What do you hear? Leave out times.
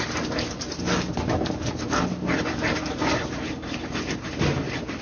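Spatula stirring and pushing thick tomato puree around a frying pan: faint, repeated soft scraping strokes with a light sizzle of the frying sauce.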